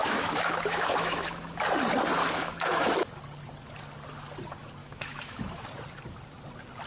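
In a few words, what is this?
water splashing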